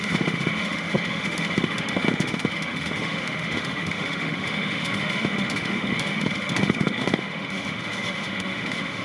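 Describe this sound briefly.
Longboard wheels rolling steadily over pavement, with a few short sharp knocks now and then.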